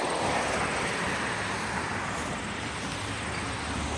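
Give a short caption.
Road traffic.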